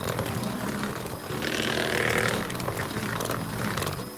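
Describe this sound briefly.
Electric hand mixer running, its beaters whisking runny pancake batter of flour, egg and milk in a plastic bowl.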